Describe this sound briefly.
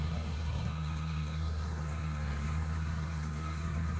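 Komatsu D20P bulldozer's diesel engine running steadily.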